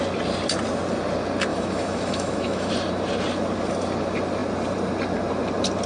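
Steady low rumble and hum inside a car's cabin, with a few faint clicks from chewing.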